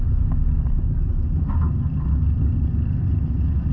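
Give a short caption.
Junk race car's engine running at low speed as the car creeps along, a steady heavy rumble heard from inside the gutted cabin.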